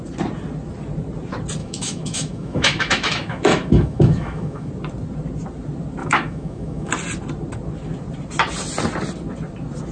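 A person sniffing a paper perfume test strip held to the nose: a few short breaths in through the nose, with small rustles and clicks of handling. A sharp knock with a dull thump right after, about three and a half seconds in, is the loudest sound.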